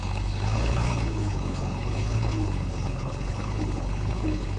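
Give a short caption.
JCB 3DX backhoe loader's diesel engine running under load while the front loader bucket works soil, its note rising and falling in repeated surges.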